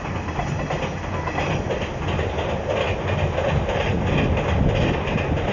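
Hanshin Railway direct limited express train crossing a railway bridge: a steady rumble with wheels clattering over the rail joints, gradually getting louder as it comes closer.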